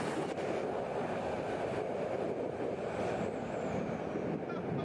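Steady rushing of wind over a rope-mounted camera's microphone as a canyon-swing rider falls and swings at speed through the gorge.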